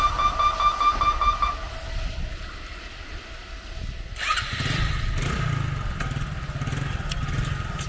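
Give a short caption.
A rapidly pulsing high tone over a low rumble.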